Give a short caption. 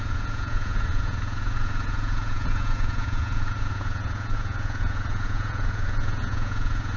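Honda ATV engine running steadily while towing, with a heavy low rumble on the helmet microphone from the ride over gravel.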